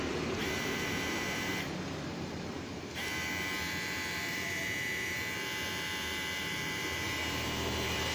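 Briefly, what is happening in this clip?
Enchen Hummingbird cordless hair clipper running.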